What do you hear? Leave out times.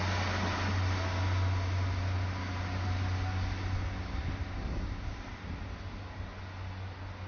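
KiHa 11 diesel railcar running past.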